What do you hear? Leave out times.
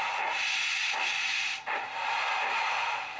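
Recorded steam-locomotive exhaust from a Wheeltappers DCC sound decoder in a Hornby 'Princess Elizabeth' model, played through its small megabass speaker.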